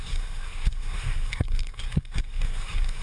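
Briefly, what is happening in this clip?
A helmet-mounted GoPro on a racing BMX bike.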